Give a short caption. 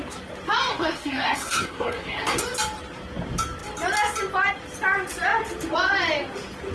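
Children's voices talking over one another in a classroom, with scattered sharp clicks and clinks of small hard objects.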